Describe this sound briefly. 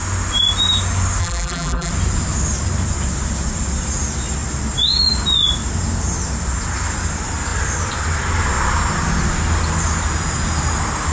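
Steady high-pitched drone of insects, with a bird calling in short rising-and-falling chirps.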